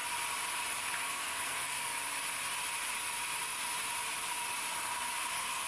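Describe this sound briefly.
Large vertical sawmill band saw running with a steady high whine as slabs of red durian wood are fed through the blade.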